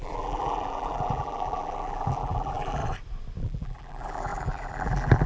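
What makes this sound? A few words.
dog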